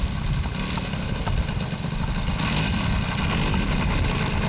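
Radio-controlled model airplane's engine running as the plane comes in low toward the listener, getting louder from about halfway through.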